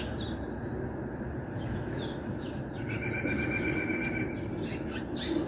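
House sparrows chirping: many short, high chirps scattered throughout, with a held note in the middle. There is a sharp click just after the start, all over a steady low background noise.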